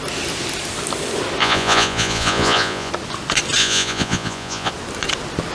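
Kai Ken dog gnawing a Purina Dentalife dental chew stick: irregular sharp cracks and clicks of teeth biting into the chew, starting about one and a half seconds in.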